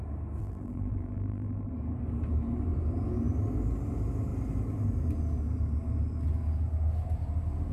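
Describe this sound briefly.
Bus engine and running gear heard from inside the passenger cabin.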